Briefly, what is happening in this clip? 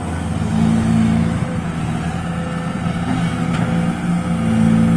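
Diesel engine of a Kobelco SK200 excavator working as it digs sand and loads it into a dump truck.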